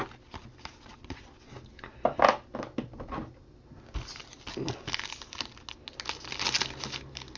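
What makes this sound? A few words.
foil wrapper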